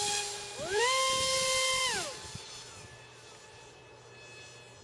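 RC speed plane's brushless electric motor (JustGoFly 550TH turning a 5x5 prop) whining at full throttle: the pitch drops off, sweeps up again about a second in, holds and falls away just after two seconds. After that only a faint, high whine of a plane far off is left.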